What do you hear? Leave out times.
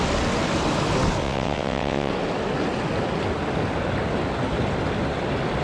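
Steady rushing of a fast, shallow river current, heard close to the water.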